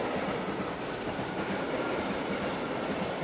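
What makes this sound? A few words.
freight train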